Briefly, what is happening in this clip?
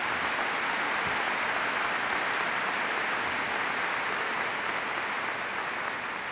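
Large audience applauding.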